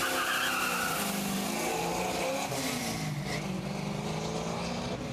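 Chevrolet Nova muscle car revving hard in a burnout, its engine pitch rising and falling several times, with the rear tyres squealing in the first second. Partway through, the sound thins as the car pulls away.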